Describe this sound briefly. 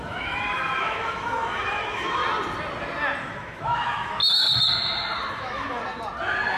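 Many voices talking and calling in an echoing gym.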